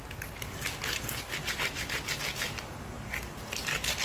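Gloved hands rolling and kneading a lump of MAX EMC epoxy molding clay between the palms: quick runs of rubbing, squeaking strokes, several a second, with a short pause about three seconds in.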